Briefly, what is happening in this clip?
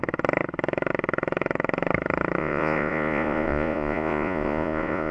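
Yamaha YFZ 450 quad's single-cylinder four-stroke engine running under load on a dirt trail, its pitch rising and falling gently with the throttle.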